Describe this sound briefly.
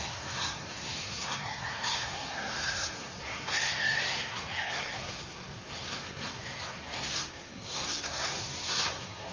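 Chickens clucking and a rooster crowing, with repeated short knocks.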